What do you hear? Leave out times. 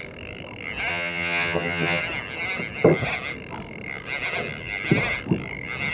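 Conventional jigging reel being cranked by hand, with a steady high whirring and a few short low knocks as the gloved hand works the handle.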